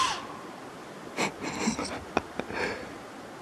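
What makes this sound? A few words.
deer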